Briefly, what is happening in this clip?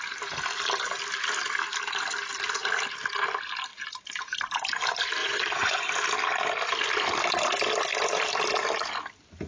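Water pouring out of a tumble dryer's condensation tank through its spout into a plastic bucket: a few short splashes.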